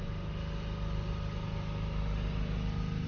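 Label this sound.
tractor engine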